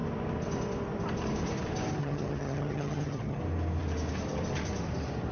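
Irisbus Citelis city bus heard from inside while moving: a steady engine and drivetrain rumble with road noise and light rattles of the interior fittings.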